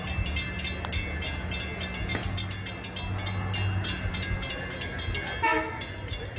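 Long Island Rail Road diesel train running with a steady low engine drone. About five and a half seconds in there is a short, loud tonal blast.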